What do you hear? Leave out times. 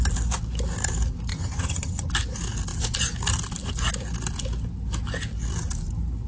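Snap-off utility blade shaving curls off a bar of white soap: a dense, irregular run of small scraping crackles.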